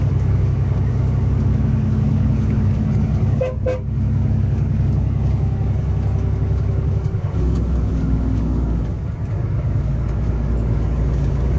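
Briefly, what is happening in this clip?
Heavy diesel engine running steadily with a low drone.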